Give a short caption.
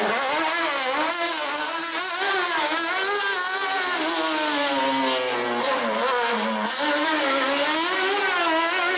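Small hatchback slalom race car's engine revving hard.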